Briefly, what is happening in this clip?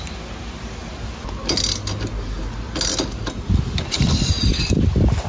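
A 3/8-inch-drive ratchet with an Allen socket clicking in short spells as it backs out the surf-rack clamp bolts, mixed with light metal handling knocks.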